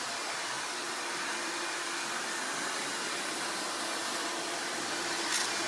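Hoover Legacy Widepath upright vacuum, fitted with a Hoover Breathe Easy motor, running steadily on carpet: loud steady airflow noise with a constant motor tone. A short click sounds near the end.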